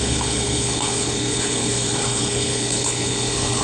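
Low steady electrical hum of room tone, with a few faint clicks: one about a second in and two close together near three seconds.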